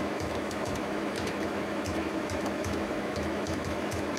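Typing on a computer keyboard: a dozen or so light, irregularly spaced keystrokes over a faint steady hum.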